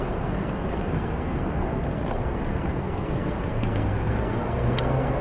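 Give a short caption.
City street traffic heard from a moving bicycle: a steady rush of road noise.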